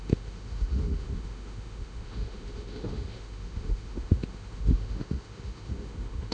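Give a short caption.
Spice containers being handled and shaken over a frying pan of sausage and onion: scattered clicks and knocks.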